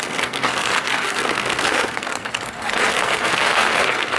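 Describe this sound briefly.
Crinkly packaging and paper shred being handled and pulled apart: continuous crinkling and rustling that swells and fades in waves.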